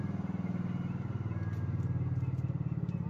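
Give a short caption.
Steady low motor hum, with a few faint clicks.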